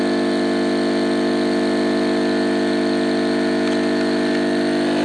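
Hailea 9820 electromagnetic diaphragm air pump running with a steady, even hum, pumping air into a balloon. Its diaphragms are 3D-printed Ninjaflex sealed with latex, and it sounds pretty good, pumping well after the repair.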